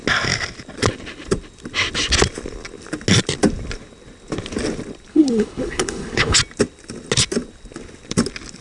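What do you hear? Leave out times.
Ice axes being swung into a frozen waterfall: sharp, irregular strikes and chops into hard ice, some hits much louder than others. Between the hits come smaller clicks, crackles of breaking ice, and the jangle of metal climbing gear.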